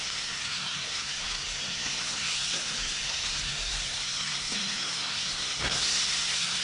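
Chopped onion and garlic sizzling in hot canola oil in a pot, a steady hiss with a few small crackles that grows louder near the end.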